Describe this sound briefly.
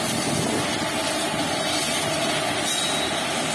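Electric-hauled freight train of open wagons running past.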